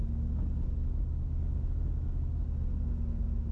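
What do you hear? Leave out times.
Turbocharged 408 cubic-inch LS V8 in a 1980 Ford Thunderbird running at low speed while the car is driven, heard from inside the cabin.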